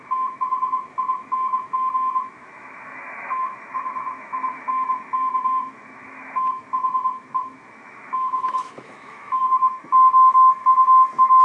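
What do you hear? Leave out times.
Morse code (CW) signal heard through an amateur radio receiver in SSB mode: a single tone near 1 kHz keyed in dits and dahs at about 20 words a minute, over band hiss limited by the receiver's passband.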